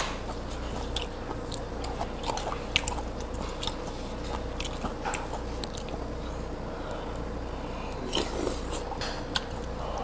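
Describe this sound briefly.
A man chewing and biting mouthfuls of sundae-gukbap soup and boiled pork stomach, with scattered sharp clicks.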